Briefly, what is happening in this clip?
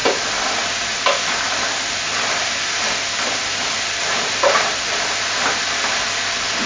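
Chopped vegetables (red onion, courgette, peppers) sizzling with a steady hiss in a stainless steel frying pan as they are quickly browned. A wooden spoon stirs them, knocking against the pan now and then.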